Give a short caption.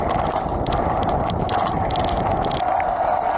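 Mountain bike riding over a dirt forest trail, heard from a handlebar-mounted camera: a continuous rough rumble of knobby tyres and frame vibration.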